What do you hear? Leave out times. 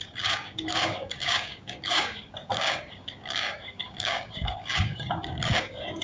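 Wire whisk beating eggs in a stainless steel bowl.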